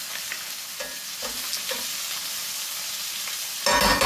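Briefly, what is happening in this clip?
Pieces of crappie fillet frying in a skillet, a steady sizzle.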